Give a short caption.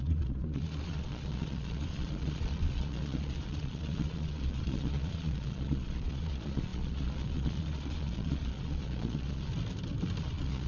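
Heavy rain falling on a car's roof and windshield, heard from inside the cabin, over the steady low rumble of the car driving on a wet road.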